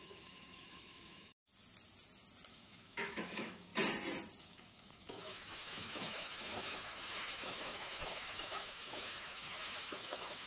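Sliced potatoes and onions sizzling in hot oil in a frying pan while a spatula stirs them. The sound drops out for an instant near one and a half seconds in, and the sizzle becomes louder and steady about halfway through.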